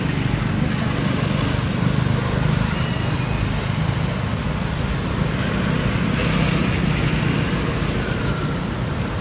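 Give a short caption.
Steady outdoor background noise with a low rumble, like distant road traffic, and a few faint short high calls.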